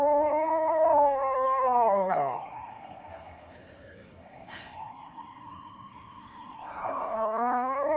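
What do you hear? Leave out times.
Toy poodle howling in long drawn-out notes.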